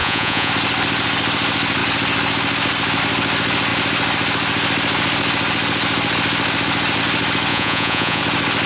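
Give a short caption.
Band sawmill running and cutting a long, bone-dry teak log: a steady machine hum under a dense hiss from the blade in the wood.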